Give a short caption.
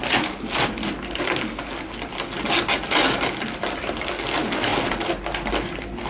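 Tissue paper and a gift bag rustling and crinkling in irregular crackles as a child rummages in the bag and pulls the paper out.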